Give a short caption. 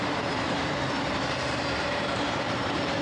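Intermodal freight train cars, loaded with double-stacked containers and truck trailers, rolling past at speed: the steady, loud noise of steel wheels running over the rails.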